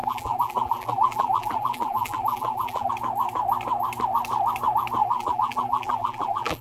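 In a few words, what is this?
jump rope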